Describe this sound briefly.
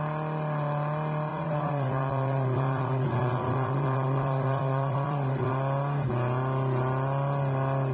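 Suzuki Jimny Katana 4x4's engine under load as it pulls through slippery mud.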